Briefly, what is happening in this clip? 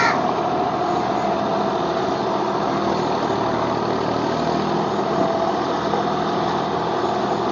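John Deere 5045D tractor's three-cylinder diesel engine running steadily under load while it puddles a flooded paddy field on cage wheels.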